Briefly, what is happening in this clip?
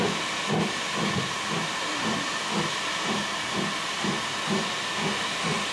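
LSWR M7 tank locomotive 30053 working a goods train.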